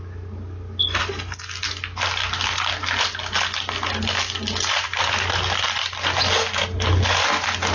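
A trading-card pack wrapper is torn open and crinkled by hand. A dense run of crackling starts about a second in and dies down near the end.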